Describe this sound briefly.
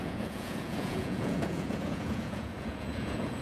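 Norfolk Southern train rolling by with a steady rumble and clatter of wheels on the rails.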